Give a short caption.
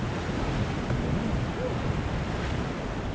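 River whitewater rapids rushing steadily around a paddle raft.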